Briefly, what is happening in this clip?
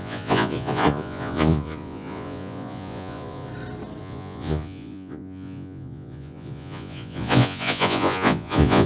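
Knocks, clicks and rustling of someone moving about inside a parked car.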